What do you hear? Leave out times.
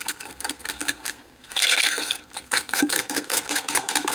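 Batter of eggs, sugar, flour and oat flakes being beaten by hand with a fork in an enamel bowl.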